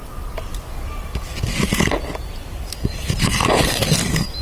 A piece of wood is rubbed and then banged on another piece of wood